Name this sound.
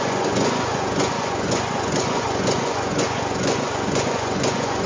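lawn mower engine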